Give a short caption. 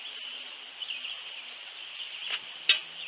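Outdoor ambience: a steady high-pitched chirring, with scattered knocks and clunks of lumber as a board and post are set in place under a planter box.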